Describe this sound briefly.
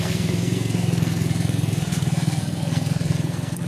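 A motor engine running with a low, steady hum.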